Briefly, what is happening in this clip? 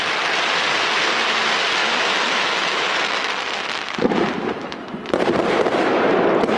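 Fireworks display: a dense, continuous mass of rapid small bangs and crackles from many bursting effects.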